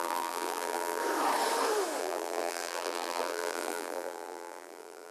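Yanmar F195 tractor's diesel engine running under the load of its rotary tiller, heard from a distance and fading as it pulls away. A brief rush of noise comes just past halfway.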